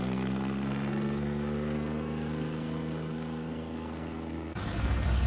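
Diesel tractor engine running steadily, its pitch creeping up slightly over about five seconds. Near the end the sound changes abruptly to a louder, rougher, lower engine rumble.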